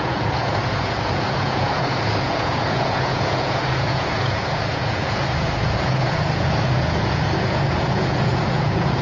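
Model trains running round a layout: a steady running noise of motors and wheels on the track, with a wavering low hum underneath.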